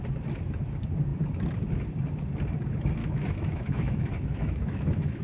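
Car driving on an unpaved dirt road, heard from inside the cabin: a steady low rumble of engine and tyres with light knocks and rattles from the bumpy surface.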